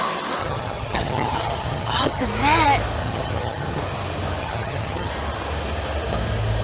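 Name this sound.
pickleball paddle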